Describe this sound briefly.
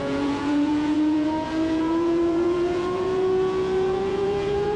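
Homemade 5-litre V12 engine with twelve open exhaust pipes running on a chassis dynamometer: a few short revs up and down.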